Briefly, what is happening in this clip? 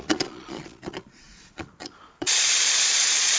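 Scattered metal clicks and taps of a wrench working the fittings of a radiant-heat manifold.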